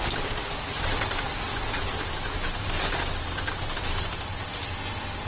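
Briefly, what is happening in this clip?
Inside a moving double-decker bus: the engine and road give a steady low rumble.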